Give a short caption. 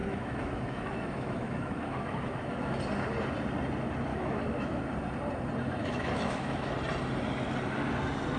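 Construction machinery on a building site running steadily: a continuous mechanical drone with a low hum and a few faint knocks.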